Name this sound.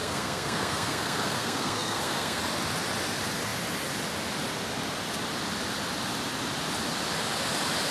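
waterfall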